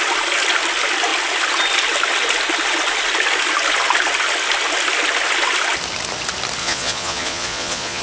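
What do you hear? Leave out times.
Steady water noise.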